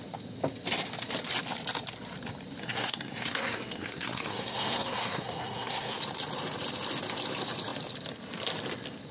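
A plastic bag of dried thimble pasta crinkles as it is handled. About three and a half seconds in, the dry pasta pours from the bag into a pot of boiling water in a steady rattling stream that lasts several seconds, then the bag crinkles again near the end.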